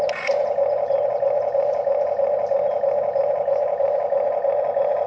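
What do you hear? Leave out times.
Huina radio-controlled toy excavator's small electric motors running with a steady whine.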